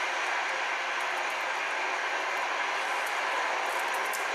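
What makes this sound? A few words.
applause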